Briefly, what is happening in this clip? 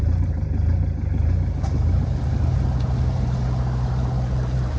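A sailboat's engine is started.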